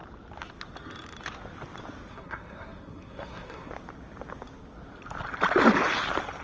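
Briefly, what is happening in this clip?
A hooked asp thrashing and splashing at the water's surface as it is played on a spinning rod.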